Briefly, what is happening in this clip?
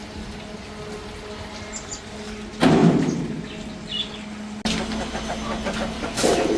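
Aviary birds.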